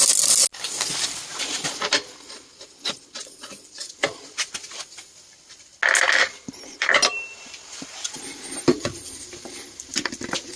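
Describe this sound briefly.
Hands-on work at a bicycle's rear derailleur and drivetrain: scattered metallic clicks, taps and rattles of tools and parts.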